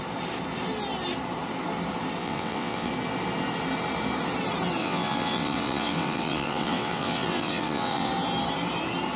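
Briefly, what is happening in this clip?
Apex Forge rotary tool, set to speed 6, running with a carving burr grinding into hard cedar.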